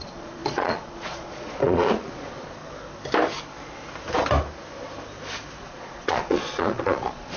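Steel BT30 tool holders set down one by one into the holes of a wooden rack shelf: about six sharp clinks and knocks of metal on wood and metal, a second or so apart.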